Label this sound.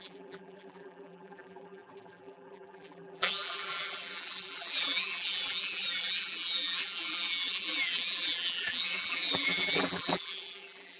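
circular saw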